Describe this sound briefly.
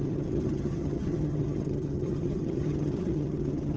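Mahindra tractor's diesel engine running steadily under load while it drives a rotary brush cutter (brushhog) mowing tall field grass.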